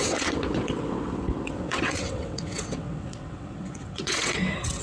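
Costume jewelry being handled: scattered small clicks and clinks of metal pieces, with a brief rustle about four seconds in.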